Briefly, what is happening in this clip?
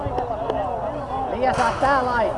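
Young players' high voices calling and shouting across a football pitch.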